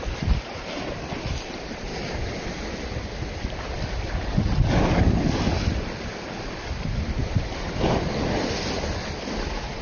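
Wind buffeting the microphone over the wash of sea waves. The noise swells louder about halfway through and again a few seconds later.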